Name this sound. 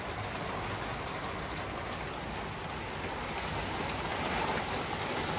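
rain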